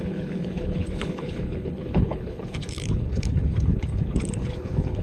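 A small boat's engine running steadily at low revs, with wind on the microphone and a few light clicks and knocks from fishing tackle being handled.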